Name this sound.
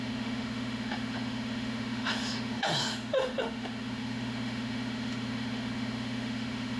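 laughter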